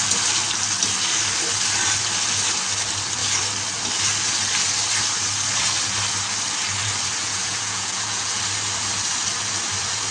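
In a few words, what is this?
frying food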